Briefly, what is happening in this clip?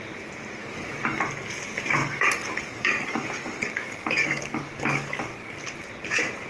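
A wooden spatula stirring and scraping a thick chicken masala in an aluminium pressure cooker.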